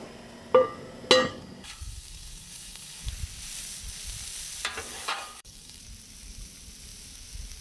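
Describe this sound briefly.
Kitchen cooking sounds: several sharp knocks and clatters of cookware.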